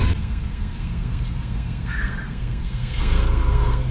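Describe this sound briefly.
Iwata airbrush spraying paint onto a lure blank in hissing bursts, with the air pressure turned down to about 18 psi: a few short puffs.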